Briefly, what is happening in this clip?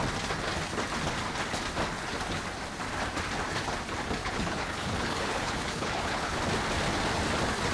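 Hailstorm: a dense, continuous clatter of hailstones pelting the covered patio and splashing into a swimming pool.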